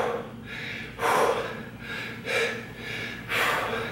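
A man's hard breathing during dumbbell overhead presses: four short, forceful breaths a little over a second apart, the breathing of exertion with each repetition.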